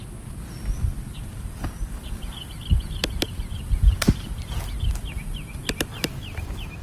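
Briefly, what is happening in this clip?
Irregular sharp clacks of training sticks striking during a counter drill, about a dozen.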